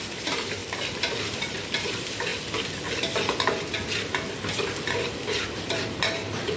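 A hand stirring and swishing fish pieces in water in a metal basin, with a steady wet rustle and many small irregular clicks and knocks against the bowl.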